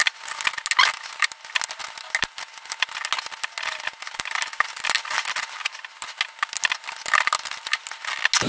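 The plastic dome of an Antela 9 W smart RGB LED bulb being pried off its housing with a thin metal blade: a steady run of small, irregular clicks and cracks as the glued seam breaks apart.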